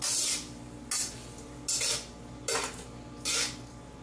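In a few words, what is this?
wok stirring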